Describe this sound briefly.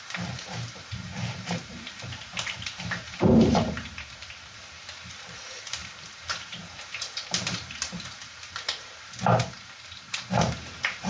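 Small knife slicing a red onion held in the hand.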